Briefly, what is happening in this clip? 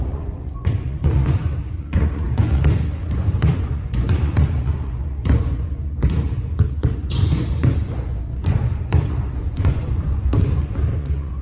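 A basketball dribbled on a hardwood gym floor.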